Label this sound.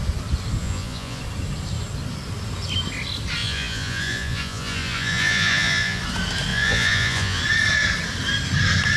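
dog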